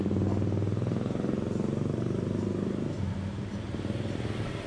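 A motor vehicle's engine running close by with a steady low drone, easing off after about three seconds as it moves away.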